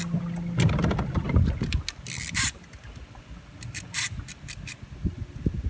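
A steady boat motor hum that stops about half a second in, followed by irregular scraping and clicking from an antique Cycloid Micromatic casting reel and rod being worked against a hooked crevalle jack.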